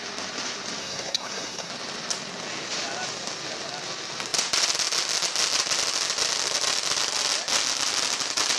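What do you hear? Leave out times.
Pyrotechnic fountain mounted on a small quadcopter drone.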